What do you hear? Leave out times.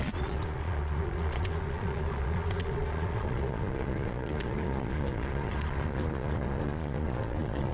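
Wind rushing over a bike-mounted action camera's microphone as it rides along the road, with cars passing in the traffic lane.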